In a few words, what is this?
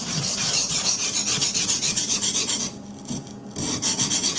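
knife sharpening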